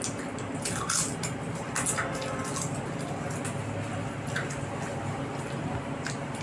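Close-up eating sounds: wet squishing of rice and dal mixed by hand and chewed, with two sharp clicks about a half and one and a half seconds in, over a steady low hum.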